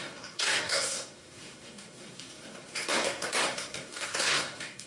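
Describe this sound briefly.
Nylon zip ties being ratcheted tight around a PC's 24-pin power supply cable while the cables are handled.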